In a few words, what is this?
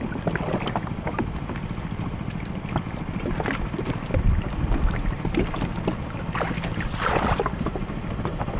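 water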